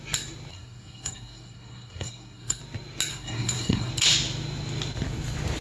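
Squeeze-handle metal cookie scoop clicking as its release lever is worked to drop dough: scattered light metallic clicks and taps, about one a second, the loudest a sharp click near four seconds in.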